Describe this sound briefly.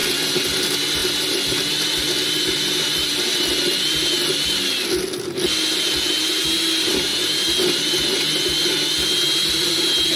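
Countertop blender motor running at high speed, its blades pureeing peeled garlic cloves with a little apple cider vinegar in a glass jar.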